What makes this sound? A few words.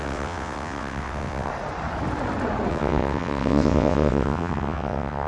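wind noise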